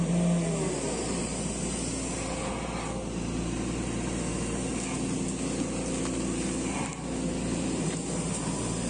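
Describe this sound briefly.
SANY SY215C excavator's diesel engine running steadily under working load as the bucket digs a muddy ditch, heard from the operator's cab.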